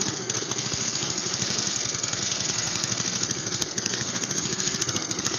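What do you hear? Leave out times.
Riding lawn mower's Briggs & Stratton four-stroke engine running on propane, a steady rapid firing beat while the mower is driven.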